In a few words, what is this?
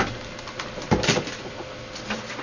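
keyboard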